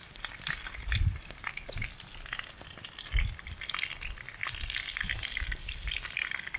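Chicken breast fillets frying in oil in a pan over a wood campfire: dense, irregular crackling and spitting, with a few low thumps.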